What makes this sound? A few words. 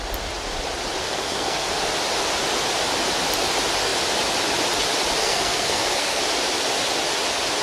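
water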